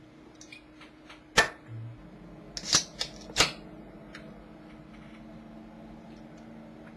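A few sharp knocks and clicks from a drink can and things on a desk being handled: one about a second in, then a cluster of three around two and a half seconds in, with lighter ticks between them.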